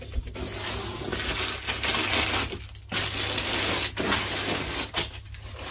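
Cardboard and a fabric carry bag rustling and scraping as they are handled and shifted, in stretches broken by brief pauses, with a few light knocks.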